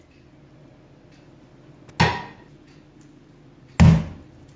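Meat mallet pounding a chicken breast through plastic wrap on a wooden cutting board to flatten it. Three dull thuds: one about two seconds in, then two close together near the end.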